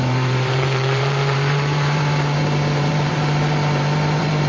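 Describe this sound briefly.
Yamaha MT-09's inline-three engine through an Akrapovic exhaust, running loud at highway speed.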